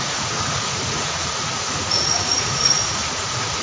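Rain falling steadily, a continuous hiss of water. A brief thin high tone sounds about two seconds in.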